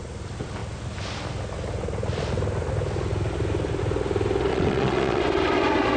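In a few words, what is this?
vehicle engine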